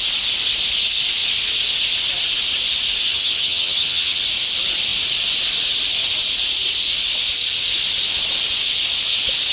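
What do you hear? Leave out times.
A large flock of birds chattering and chirping together in trees at dusk as they settle to roost, a dense, steady din of many overlapping calls.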